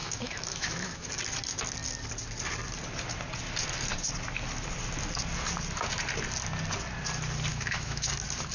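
Two-week-old puppies suckling at their mother's teats: soft, irregular wet smacking and clicking as they nurse.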